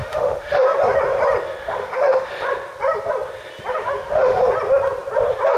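Hog-hunting dogs barking and baying over and over, several barks a second, as they hold a wild hog at bay.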